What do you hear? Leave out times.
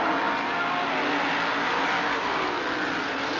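Winged dirt-track sprint cars racing, their V8 engines running hard together.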